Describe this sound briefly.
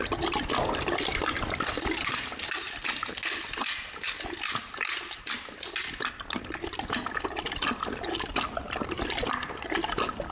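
A dog lapping water from a stainless steel bowl: a steady run of quick, irregular wet laps and splashes against the metal.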